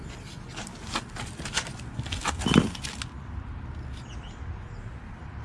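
A stick spreading and pressing Bondo body filler into a rust hole in a steel door: a run of short scraping clicks and taps in the middle, with one louder knock a little over two seconds in, over a low steady rumble.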